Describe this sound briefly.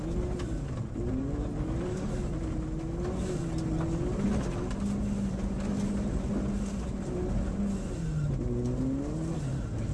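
VW Golf rally car heard from inside the cabin at stage pace on gravel. The engine revs rise and fall again and again through gear changes and lifts, over constant tyre and gravel noise with scattered stone clicks.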